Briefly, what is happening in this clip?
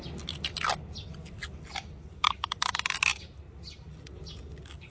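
Grafting tape being stretched and wound tightly around a fresh graft on a fruit-tree branch: a scatter of small clicks and crackles.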